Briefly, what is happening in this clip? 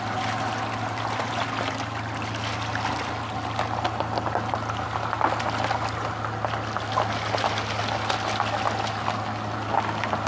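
Footsteps crunching on gravel.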